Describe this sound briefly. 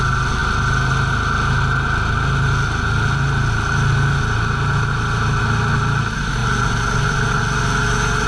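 Motorcycle engine running steadily while riding at road speed.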